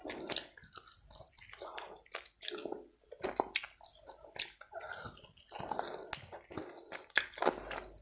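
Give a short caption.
Close-miked chewing of chicken biryani eaten by hand, with many wet lip smacks and mouth clicks.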